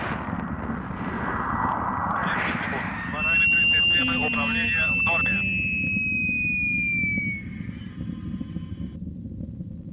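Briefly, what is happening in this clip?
Rocket engines of a climbing launch vehicle heard from the ground as a steady noisy roar.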